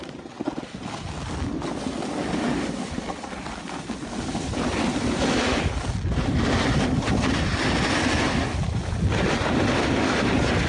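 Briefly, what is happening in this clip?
Wind buffeting the microphone and a snowboard's edge scraping and hissing across the snow through carved turns, coming in repeated swells.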